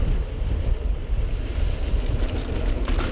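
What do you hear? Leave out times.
Mountain bike rolling along a dirt trail.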